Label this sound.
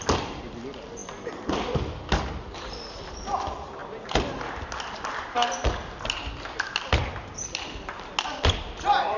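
table tennis ball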